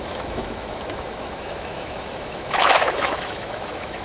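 A hooked crappie splashing at the water's surface as it is reeled toward the boat, one loud splash about three seconds in, over a steady background of lapping water and wind.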